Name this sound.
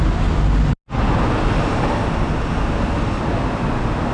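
traffic noise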